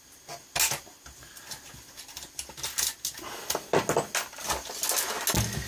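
Small hard parts and tools clicking, knocking and rattling as the front panel of a bench power supply is taken apart by hand, with a scraping rustle through the second half and the sharpest knocks about three and a half and five seconds in.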